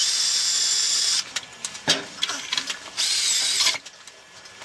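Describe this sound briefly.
Cordless drill boring out a plug weld that fills a bolt hole in a steel motorcycle frame, using progressively larger bits. It runs in a few short bursts.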